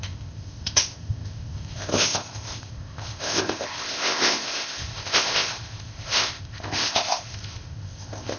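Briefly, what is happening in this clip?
Cardboard shipping box being opened by hand: irregular rips of packing tape, scrapes and knocks of the cardboard flaps, with a steady low fan hum underneath.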